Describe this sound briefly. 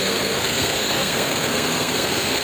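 Locomotive-hauled passenger train entering a station and rolling past along the platform at close range: a steady, loud noise of wheels and coaches running by.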